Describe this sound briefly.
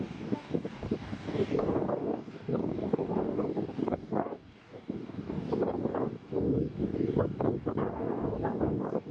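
Rushing waterfall, a loud, uneven noise that surges and falls.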